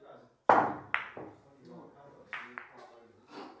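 A pool shot: a sharp crack of the cue tip striking the cue ball, then the clack of balls colliding, followed by two lighter clacks a little later as the balls strike again.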